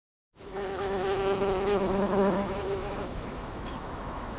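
Bee buzzing in flight, a droning hum that wavers a little in pitch, starting about half a second in after silence.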